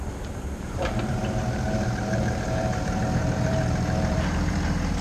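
A BMW car's engine running at low revs as the car pulls slowly out of a driveway; it grows louder about a second in and then holds a steady hum.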